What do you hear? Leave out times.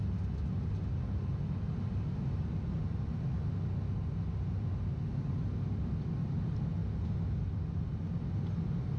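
Steady, loud low drone of an ATR 72's turboprop engine and propeller as heard inside the passenger cabin on approach, a deep hum with no breaks or changes.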